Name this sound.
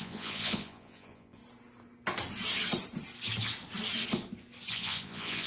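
hand plane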